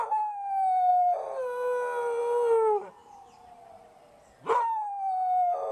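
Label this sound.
dog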